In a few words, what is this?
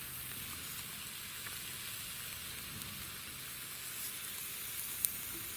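grill sizzling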